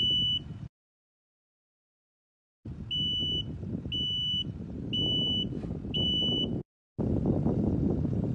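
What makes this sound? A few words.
backup alarm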